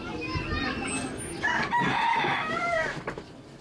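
A rooster crowing in the background, one arching call about two seconds in, fainter than the nearby speech, with weaker scattered calls before it.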